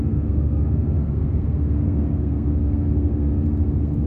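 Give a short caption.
Steady in-flight drone heard inside the cabin of an Airbus A319, from its CFM56 turbofan engines and the airflow over the fuselage: a constant deep rumble with a few steady hums above it.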